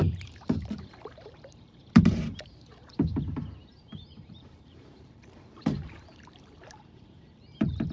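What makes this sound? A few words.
kayak paddle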